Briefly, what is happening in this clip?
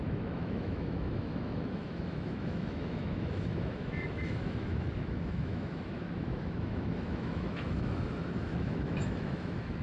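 Large diesel mining equipment running steadily: a Hitachi 870 excavator loading Caterpillar 777 haul trucks, with a continuous low engine drone and a few faint knocks.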